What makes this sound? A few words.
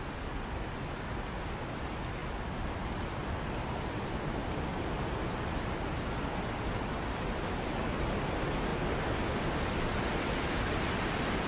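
rain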